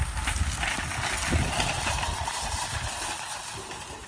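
Shopping cart rolling fast over an asphalt street, its casters and wire basket rattling, with a low rumble of wind on the microphone. Loudest in the middle, easing off near the end.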